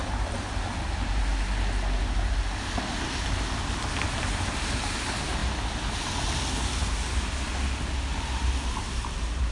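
Traffic hiss from car tyres on a wet street, swelling in the middle as a car passes, over a low wind rumble on the microphone.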